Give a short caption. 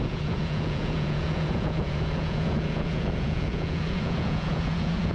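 Motorcycle engine running under way, its low note holding steady and shifting pitch a few times as the speed changes, over steady wind and tyre noise.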